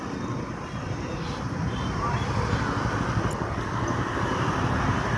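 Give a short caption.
Steady city street traffic noise from passing motor vehicles.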